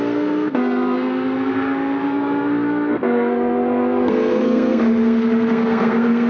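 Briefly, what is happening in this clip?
Audi R8 LMS GT2 race cars' 5.2-litre V10 engines running hard on track, loud throughout, with the pitch breaking and stepping at several quick sequential-gearbox gear changes as the cars pass one after another.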